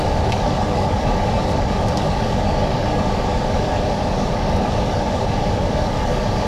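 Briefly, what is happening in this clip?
Steady mechanical hum of workshop machinery. A few sharp clicks and clacks of small metal laminating molds being handled stand out.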